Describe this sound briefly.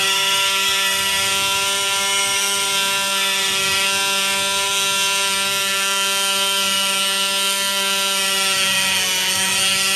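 Frog 249BB 2.49 cc model diesel engine being hand-flicked by its 9x4 nylon propeller: a few sharp clicks.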